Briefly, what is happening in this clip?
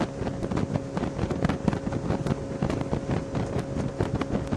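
Small motorboat's engine running steadily under way.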